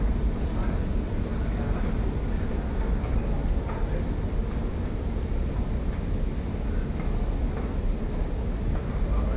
Ludwigsvorstadt-Isarvorstadt, Munich - Walking in the station
Hauptbahnhof, U Bahn, Line U5, Walking in the station
Munich, Germany, 6 May 2014, 21:18